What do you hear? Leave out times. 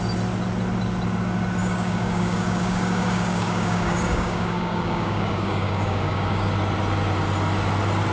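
Shantui SD16 crawler bulldozer's diesel engine running steadily under load as it pushes earth, a loud low drone.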